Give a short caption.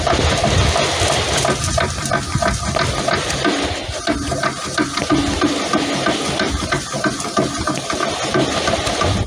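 Irregular metallic clicks and taps, each with a short ring, as a V-belt is shifted between the grooves of the step pulleys on a grain auger's electric-motor drive to change the auger's speed.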